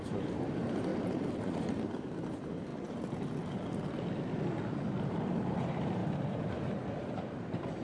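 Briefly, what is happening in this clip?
Railway station hall ambience: a steady, reverberant wash of indistinct voices and background noise.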